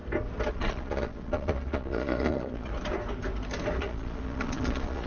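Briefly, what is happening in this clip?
Volvo 140 excavator running and digging rocks out of the ground, its bucket clanking and scraping against rock in a rapid run of sharp knocks over the steady engine rumble.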